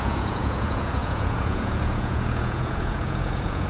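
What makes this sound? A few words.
tractor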